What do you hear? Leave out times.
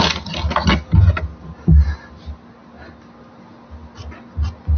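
Pastel pencil tapping and stroking on gesso-coated watercolor paper mounted on an easel board, with knocks and rustles of handling.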